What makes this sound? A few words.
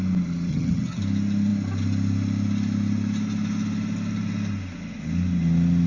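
truck engine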